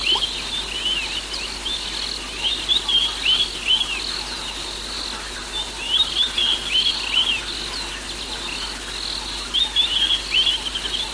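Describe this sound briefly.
Nocturnal animal calls.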